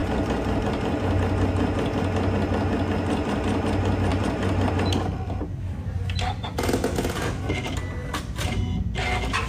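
Janome M7 sewing machine running steadily at an even speed, free-motion quilting a straight stitch through fabric and batting. It stops about five seconds in, and a few light clicks follow.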